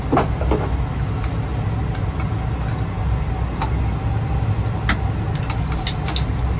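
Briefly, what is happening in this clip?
Steady low machinery rumble, typical of furnace-room equipment running, with a scattering of short clicks and rustles from electrical cable being handled and worked with pliers at a plastic device box.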